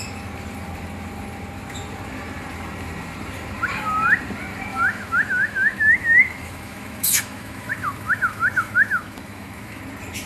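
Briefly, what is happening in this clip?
Short, clean whistled notes, each sliding up in pitch, in three quick runs.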